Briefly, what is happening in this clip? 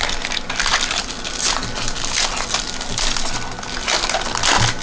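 Foil wrapper of a baseball card pack crinkling and tearing as it is ripped open by hand, in a string of short crackles.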